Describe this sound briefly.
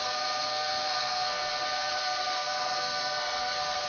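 Small FPV racing quadcopter's brushless motors (EMAX RS1306 3300kv) spinning 3-inch propellers at steady throttle.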